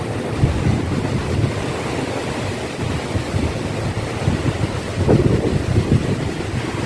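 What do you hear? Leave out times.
Strong wind rushing through leafy trees, a steady hiss that slowly swells.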